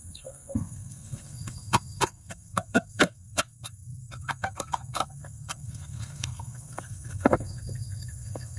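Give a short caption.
Chickens clucking, with a rooster crowing, over a steady high-pitched drone of crickets.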